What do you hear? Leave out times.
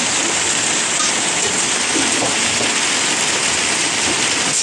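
Metal cookware clinking as a steel bowl and a small pot are handled over a burner.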